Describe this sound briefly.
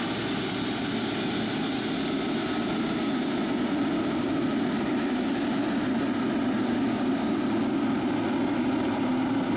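Boeing 777-200's twin jet engines at taxi thrust as the airliner rolls past.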